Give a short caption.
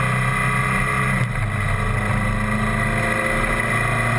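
Vehicle engine running steadily while driving at road speed.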